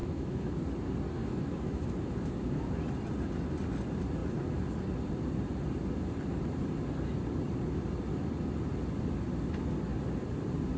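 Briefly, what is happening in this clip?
Steady low rumble inside the cabin of an Airbus A320 in flight: engine and airflow noise heard from a window seat over the wing.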